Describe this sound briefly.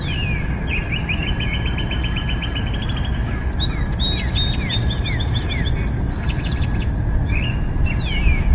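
Small songbirds chirping, with repeated quick trills and short falling sweeps, over a steady low rumble of outdoor background noise and a faint steady high tone.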